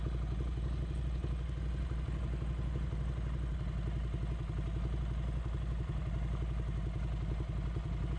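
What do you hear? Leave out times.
Ducati Scrambler Desert Sled's L-twin engine running under way.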